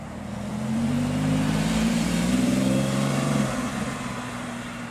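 Porsche 911 flat-six engine as the car drives slowly past and away, its note swelling to loudest just past the middle with a slight rise in pitch, then fading.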